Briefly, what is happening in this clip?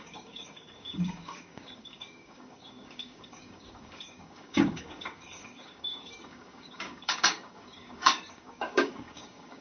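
Metal spoon clinking and knocking against a steel cooking pot as rice milk is stirred on a gas stove, a scatter of sharp knocks between quieter scraping.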